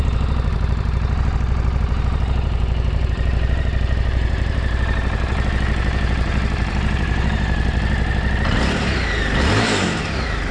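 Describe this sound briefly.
Harley-Davidson Street 750's liquid-cooled V-twin running at a steady idle.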